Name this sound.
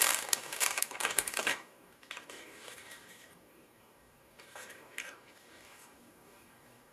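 plastic packaging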